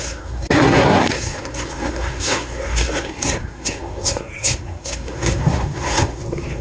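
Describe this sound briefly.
Knife slicing through the skin and fat of a pig carcass: faint, irregular crackling and clicking cuts.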